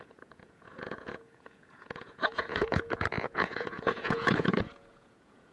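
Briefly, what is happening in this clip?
Handling noise on a wearable action camera.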